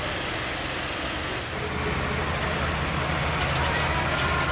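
Green John Deere tractor's engine running at the start of a tractor pull, growing louder about one and a half seconds in.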